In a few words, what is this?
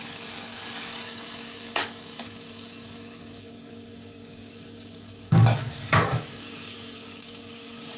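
sizzling oil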